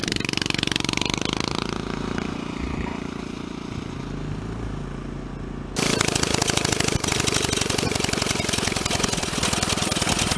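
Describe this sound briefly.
Coleman CT200U mini bike's 196cc single-cylinder four-stroke engine running as the bike is ridden, its pitch rising and falling with the throttle.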